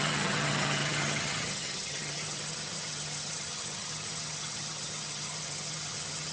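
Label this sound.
sawmill engine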